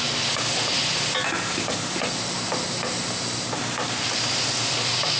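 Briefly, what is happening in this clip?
Irregular light clicks and scraping of a spoon stirring melting caramels in a metal saucepan, over a steady low hum.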